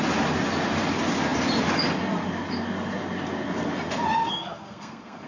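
Tram wheels running on the rails, heard from inside the car as a loud, dense rumble. Short wheel squeals come about four seconds in, and then the noise eases off.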